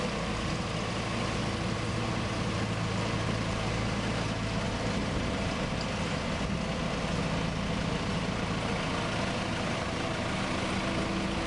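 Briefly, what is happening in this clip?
Tractor-towed vacuum road sweeper at work: a tractor's diesel engine running steadily under the even rushing noise of the sweeper's suction and brush.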